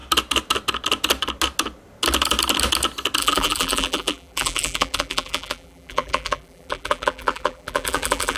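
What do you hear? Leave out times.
Motospeed CK61 budget 60% mechanical keyboard, its large stabilized keys (Enter, Backspace, right Shift) pressed rapidly again and again in several bursts of quick clicking. The clatter shows off its stabilizers, which are really pretty bad.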